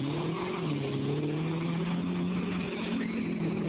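Lifted pickup truck's engine revving hard: the pitch climbs over the first half-second, then holds steady at high revs.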